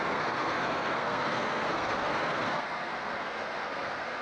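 Beaver Brook's cascades rushing steadily over granite ledges. The sound is loud and close at first, then about three seconds in it drops suddenly to a quieter, more distant rush of falling water.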